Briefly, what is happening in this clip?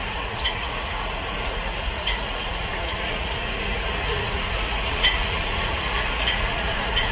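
Steady low hum and hiss of a police patrol car's cabin with the engine idling, with a few faint, irregular clicks.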